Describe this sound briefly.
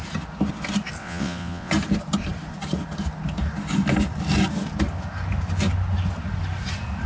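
Irregular small clicks, taps and knocks of a dimmer switch in its plastic mounting bracket being worked by hand into its cutout in a wooden wall panel, over a steady low hum.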